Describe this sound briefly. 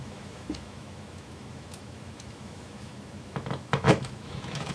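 Quick small clicks and taps of a precision screwdriver with a Torx T5 bit driving screws into a laptop's base panel, in two spells.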